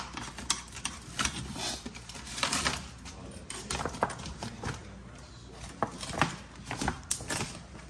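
Plastic door water shield crinkling and rustling as it is pulled away from the door's sticky butyl sealer, with irregular small clicks and scrapes.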